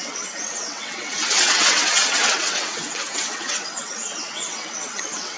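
Small birds twittering, with short high falling chirps near the start and again later. About a second in, a louder hissing rustle swells and fades over about a second and a half.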